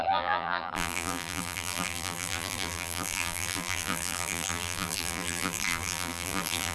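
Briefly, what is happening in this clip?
White Pomeranian lapping and chewing rice cake soup from a bowl: irregular wet smacks and small clicks, a few sharper ones standing out.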